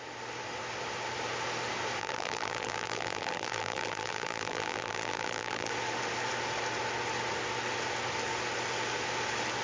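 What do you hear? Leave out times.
Baby bok choy cooking in a hot sauté pan with wine and soy sauce: a steady sizzle and simmer with a constant hum underneath. A few brief knocks break in now and then.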